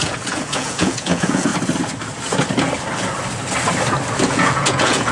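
Ice pick chipping block ice in a cooler: a run of sharp, irregular knocks and cracks, thickest about four and a half seconds in.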